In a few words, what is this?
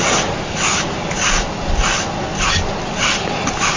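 pet brush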